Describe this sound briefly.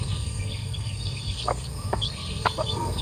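Brood of chicks peeping constantly in short high chirps while the mother hen clucks now and then as they peck at food.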